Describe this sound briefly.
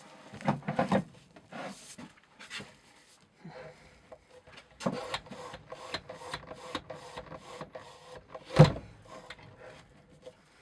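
Knocks and clunks as a weight plate is handled and set onto a rope-cutting knife test rig.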